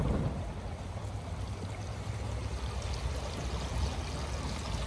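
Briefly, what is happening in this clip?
Shallow stream running steadily, mixed with chicken pieces sizzling in a pan of hot oil over a wood fire.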